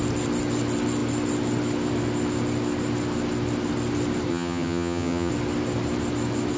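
Insects chirping in a steady, rapidly pulsing high-pitched drone, over a steady low hum.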